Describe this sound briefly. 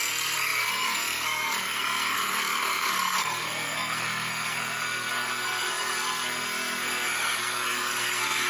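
Small benchtop milling machine running, its 6 mm end mill cutting brass as the workpiece is turned on a rotary table to enlarge a drilled hole.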